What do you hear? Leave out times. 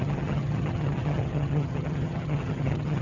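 Motorcycle riding at steady cruising speed, heard from a camera on its handlebars: a steady low engine drone mixed with wind and road noise rushing over the microphone.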